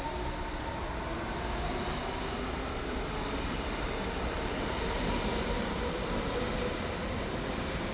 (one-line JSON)
{"title": "S+U Innsbrucker Platz - station elevator", "date": "2008-09-10 16:30:00", "description": "10.09.2008 16:30\nS + U Bahn Innsbrucker Platz, elevator (moves diagonally) up to the train platform.", "latitude": "52.48", "longitude": "13.34", "altitude": "37", "timezone": "Europe/Berlin"}